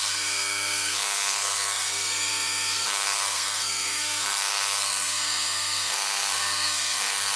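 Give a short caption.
Fossil-preparation scribe, a vibrating needle pen, buzzing steadily as its tip chips away rock matrix from around a trilobite. It starts abruptly and holds one even pitch.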